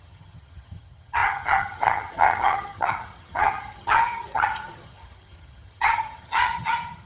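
A dog barking repeatedly: a run of about nine high barks, then about four more after a pause of about a second.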